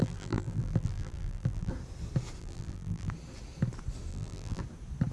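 Footsteps crunching through dry fallen leaves in an uneven stride, about one or two steps a second, over a steady low rumble.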